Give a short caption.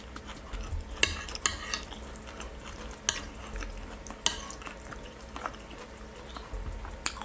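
Mukbang eating sounds: chewing and biting food, with a fork and spoon clinking and scraping on a ceramic plate in short, irregular clicks.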